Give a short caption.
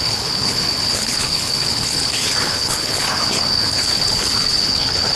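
Steady high-pitched insect drone running unbroken, with faint rustling and light clicks over it.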